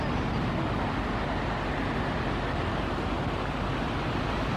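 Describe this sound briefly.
Steady, even rushing background noise with no distinct events, heaviest in the low end.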